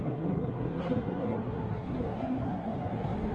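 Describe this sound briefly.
JR East E501 series electric train running, heard from inside the passenger car: a steady rumble of wheels on rail.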